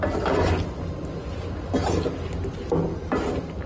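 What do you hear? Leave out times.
Wooden spatula stirring brinjal wedges and potato slices through thick masala gravy in a coated frying pan.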